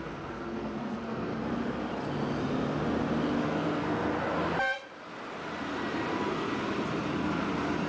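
Street traffic noise with vehicles running, and a short, loud vehicle horn toot about halfway through.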